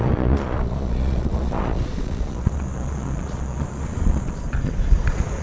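Steady wind buffeting on an action camera's microphone as a paraglider flies.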